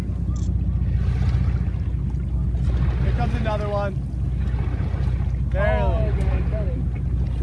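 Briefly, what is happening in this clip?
Tour boat's engine running with a steady low hum, with passengers' voices chattering over it.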